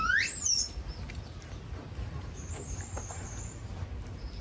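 A baby monkey gives a short, high squeal that rises in pitch, lasting under a second at the start. A faint, thin high tone follows in the middle.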